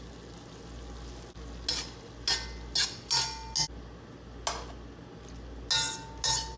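A utensil stirring cabbage and potatoes in a stainless steel pan, knocking against the pan about nine times with sharp clanks, a few ringing briefly. A faint sizzle from the pan is under it.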